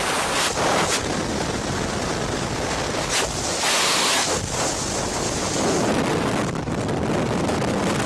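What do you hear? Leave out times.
Loud wind rushing over a helmet-mounted camera's microphone in skydiving freefall, a steady roar broken by brief dips.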